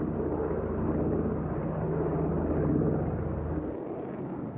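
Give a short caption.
Propeller aircraft's piston engines droning steadily in flight, a low pitched hum with a rough edge.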